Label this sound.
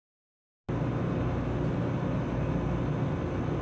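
background noise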